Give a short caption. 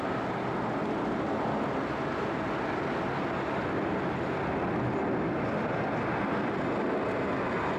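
Airbus A300-600's twin jet engines at takeoff thrust as the airliner climbs out overhead.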